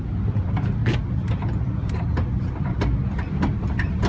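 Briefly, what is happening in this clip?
Scattered sharp clicks and small knocks over a steady low rumble, as a composite-body water meter clamped in a pipe vise is strained by hand.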